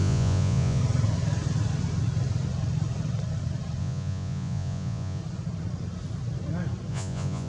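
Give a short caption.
Motor traffic: a steady low engine rumble.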